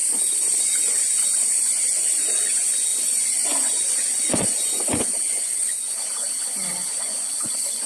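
Steady high-pitched outdoor background hiss, with two sharp clicks about half a second apart a little past the middle.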